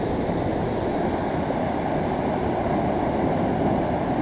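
Sea surf rushing on the beach: a steady, even roar without breaks.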